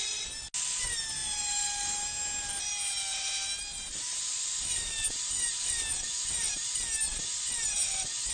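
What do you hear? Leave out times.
Angle grinder with a cut-off disc cutting into a steel tube, its pitch sagging and recovering again and again as the disc is pressed into the metal.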